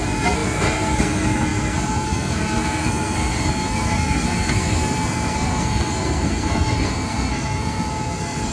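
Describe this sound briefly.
Danish DSB Litra Q 350 steam locomotive moving slowly while running round its train.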